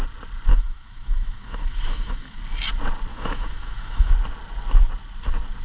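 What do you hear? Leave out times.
Buffeting low rumble of wind on a body-worn camera's microphone.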